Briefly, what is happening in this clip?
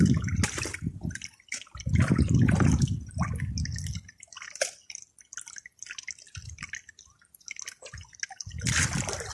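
Water splashing and running through a highbanker's hopper and sluice in bursts.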